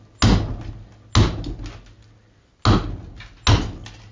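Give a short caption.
Hatchet chopping into green black walnut held upright on a wooden chopping block.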